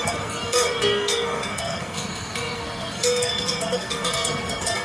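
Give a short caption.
Several cowbells on grazing cows clanking and ringing irregularly, with overlapping strikes at different pitches.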